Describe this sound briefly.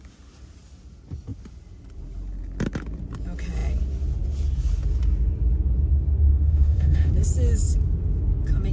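Low, steady rumble of a car's engine and tyres heard from inside the cabin.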